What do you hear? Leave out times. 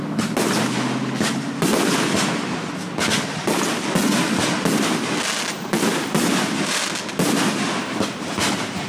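Aerial firework shells bursting in a rapid barrage.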